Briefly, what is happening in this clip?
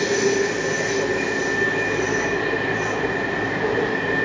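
Taipei Metro Circular Line train running, heard from inside the car: a continuous rumble of wheels on track with a high, steady whine.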